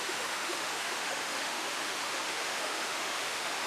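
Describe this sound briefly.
Steady rush of water from a small waterfall and the stream below it, flowing over rocks.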